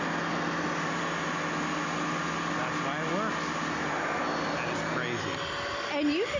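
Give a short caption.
Hoover Power Path Pro Advanced upright carpet cleaner running on carpet, a steady motor whir with a low hum.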